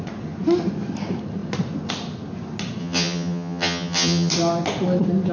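A lump of wet clay patted and slapped between the hands, several sharp smacks at irregular intervals, most of them in the second half.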